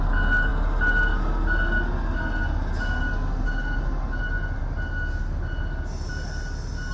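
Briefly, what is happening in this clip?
Diesel engine of an LW500HV wheel loader running close by with a steady low rumble.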